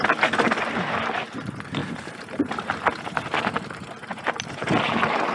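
Mountain bike rolling fast down a rocky dirt singletrack: tyres crunching over loose stones and the bike clattering and rattling over the bumps. A short voice sound with falling pitch near the end.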